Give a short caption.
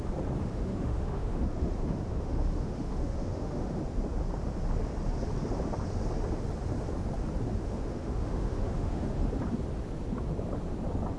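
Ocean water meeting molten lava: a continuous deep rumble with a dense crackle, steady throughout.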